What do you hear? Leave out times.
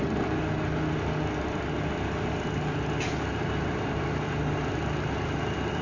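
Mobile crane's diesel engine running steadily under load as it hoists a long aluminium tent arch, with a thin whine above the engine's hum.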